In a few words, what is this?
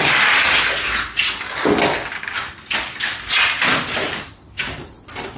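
footsteps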